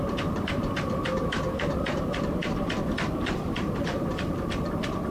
lemmer, vuurtorenweg: marina - the city, the country & me: marina berth
wind blows through sailboat masts and riggings
the city, the country & me: june 21, 2011
Lemmer, The Netherlands, 21 June 2011, ~11:00